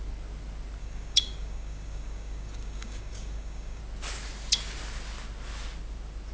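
Light handling sounds of a DJI Osmo Pocket 3 pocket gimbal camera: a sharp click about one and a half seconds in, a few faint taps, then a soft rustle of fingers on the plastic body with another click just past halfway.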